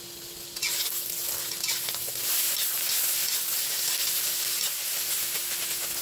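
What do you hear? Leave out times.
Egg omelet frying in oil in a wok, sizzling steadily under a steady hum.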